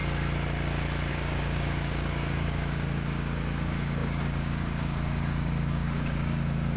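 Zero-turn riding mower's engine running steadily as the mower drives off.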